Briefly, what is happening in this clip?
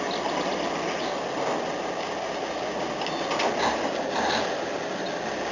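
Old crawler crane's engine and winch running steadily as it hoists a narrowboat.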